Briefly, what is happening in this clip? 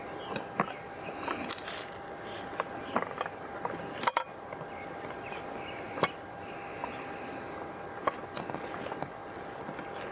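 Wooden bowl pressed and twisted rim-down through slices of bread on a wooden board, giving scattered knocks and scrapes.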